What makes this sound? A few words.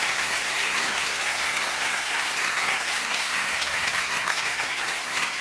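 applause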